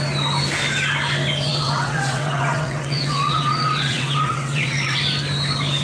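Many small birds chirping, a dense chorus of short calls, with one sharp click about half a second in and a steady low hum underneath.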